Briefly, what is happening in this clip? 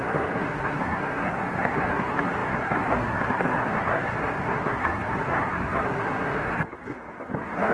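Steady outdoor noise of wind and lapping water.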